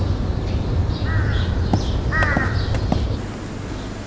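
Crows cawing faintly, two calls about a second apart, over a low steady background hum.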